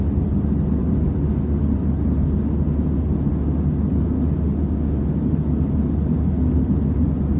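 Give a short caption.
A car driving, heard from a camera mounted on the car: a steady low rumble of engine and road noise.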